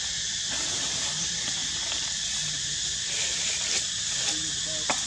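Steady high hiss of outdoor ambience, with a few faint clicks and one sharper click about five seconds in.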